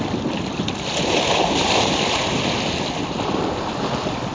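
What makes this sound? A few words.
sea waves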